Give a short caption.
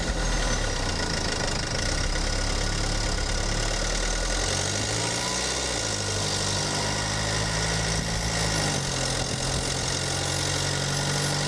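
Mercedes-Benz E250 BlueTec's OM651 four-cylinder twin-turbo diesel running under way, heard from a microphone in the engine bay.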